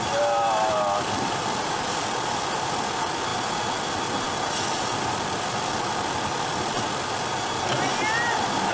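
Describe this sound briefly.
Car driving slowly, heard as loud steady noise through a dashcam's own microphone.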